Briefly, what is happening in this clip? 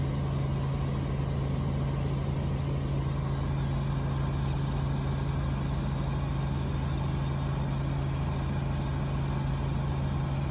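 Robinson R44 Raven II helicopter in flight, heard from inside the cabin: the steady drone of its Lycoming six-cylinder engine and rotors, with a strong low hum and a rushing noise over it that never changes.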